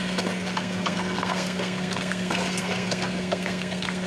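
Labrador retriever lapping chicken soup from a stainless steel bowl, a quick irregular run of small wet clicks.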